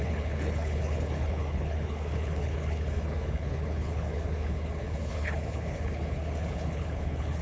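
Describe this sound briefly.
Steady low drone of a boat engine running in the harbour, with no change in pitch.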